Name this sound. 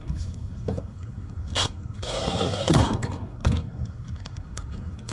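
power drill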